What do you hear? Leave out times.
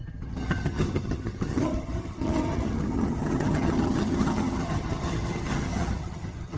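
MBTA commuter rail train passing close.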